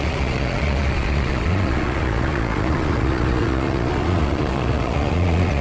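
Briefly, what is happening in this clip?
Diesel engines of farm tractors passing slowly one after another, a steady low rumble.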